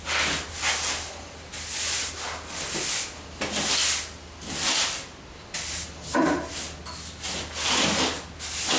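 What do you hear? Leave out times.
Angle broom sweeping a bare subfloor.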